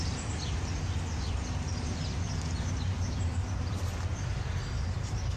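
Outdoor ambience: faint, scattered bird chirps over a steady low rumble.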